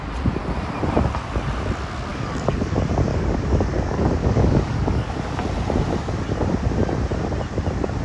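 Outdoor street ambience: wind buffeting the microphone in irregular gusts over a steady low rumble of road traffic.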